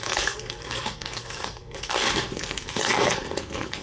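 Foil wrapper of a trading-card pack being torn open and crinkled by hand, in irregular crackling bursts that are loudest about two and three seconds in.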